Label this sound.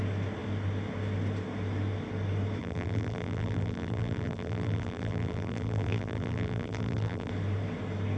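machine hum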